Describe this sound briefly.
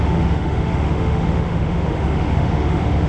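Interior cabin noise of a Dennis Dragon double-decker bus under way.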